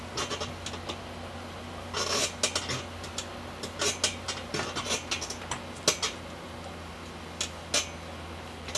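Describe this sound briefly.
Clothes being ironed: the iron scraping and sliding over fabric, which rustles, with scattered small clicks and knocks at an uneven pace. A steady low hum runs underneath.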